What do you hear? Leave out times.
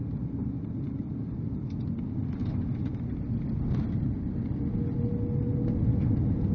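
Cabin noise inside an Airbus A330-200 landing: a steady low rumble of engines and airflow through touchdown and the roll along the runway, with the ground spoilers raised.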